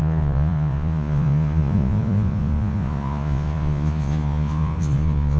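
Cabin sound of a turbocharged 2015 VW GTI at low revs over steady road and tyre noise as it slows for a corner and shifts down from fourth to second. The engine note changes pitch about a second and a half and one and a half seconds in, and starts to rise again near the end as the throttle goes back on.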